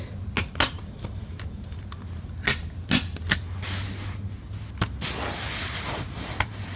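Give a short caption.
Plastic clicks and clacks of a Blu-ray steelbook's hinged clear disc tray being flipped and the case handled and closed: about nine sharp clicks scattered through.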